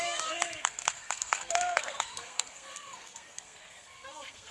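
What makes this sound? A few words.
crowd shouting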